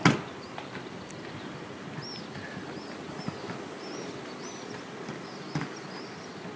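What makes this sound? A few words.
bird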